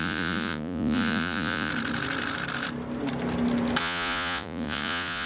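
Handling noise on the camera's microphone: a loud rubbing hiss that cuts in and out abruptly several times, over a steady low hum.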